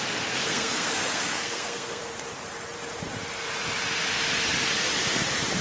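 Black Sea waves washing and breaking along the shore, a steady rushing surf that swells in the second half, with wind buffeting the microphone.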